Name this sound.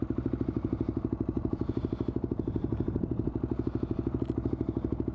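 ATV engine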